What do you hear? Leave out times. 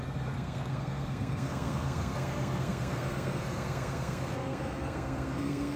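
Diesel engines of a New Holland tractor and a Claas combine harvester running in the field: a loud, steady heavy drone with a low hum.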